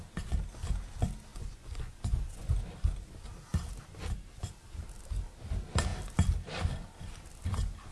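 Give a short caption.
Blade-style pastry blender cutting butter into flour in a glass bowl, punched and twisted in by hand.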